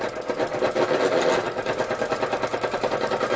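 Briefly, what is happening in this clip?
Linemar J-2734 toy steam engine starting suddenly and picking up speed, a rapid run of clattering beats that gets faster and louder. The loosely fitted tin parts rattle as it runs.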